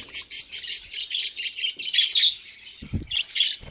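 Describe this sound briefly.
A flock of budgerigars chattering in a dense, continuous stream of high chirps and warbles.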